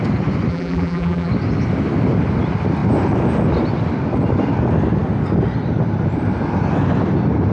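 Wind noise on the microphone of a cap-mounted Insta360 Go2 camera on a moving bicycle: a steady low rush. An oncoming car goes by near the end.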